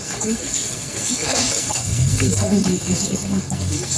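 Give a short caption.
Low voices of a group of mourners.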